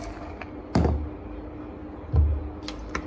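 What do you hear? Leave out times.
Plastic supplement bottle being handled and opened, with a scatter of small sharp clicks and rattles from the cap and the pills inside.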